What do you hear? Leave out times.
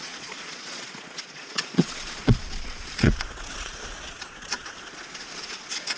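Cross-country skis sliding and scraping over snow in a steady hiss, with scattered clicks from ski poles being planted and a few dull thumps.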